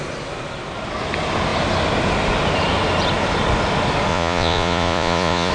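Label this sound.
flowing water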